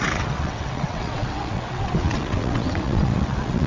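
Hoofbeats of a thoroughbred horse cantering on sand arena footing, approaching and taking a show jump, with faint voices in the background.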